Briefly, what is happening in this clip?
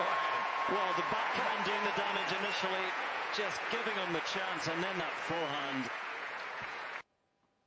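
Tennis rally on a grass court.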